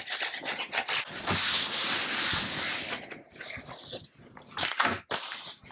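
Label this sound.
paintbrush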